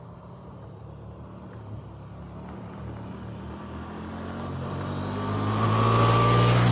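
A motor vehicle approaching, its engine hum and tyre noise growing steadily louder and peaking near the end.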